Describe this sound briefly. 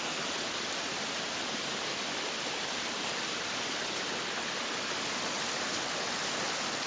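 Shallow mountain stream running over rocks.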